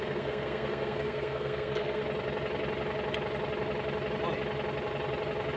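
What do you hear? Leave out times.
Kubota M9540 tractor's diesel engine idling steadily with a clattering knock.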